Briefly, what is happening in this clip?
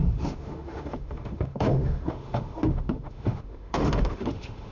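Plastic retaining clips of a Toyota Sienna sliding-door trim panel popping loose as the panel is pried off with a plastic trim tool: a run of sharp snaps and plastic creaks.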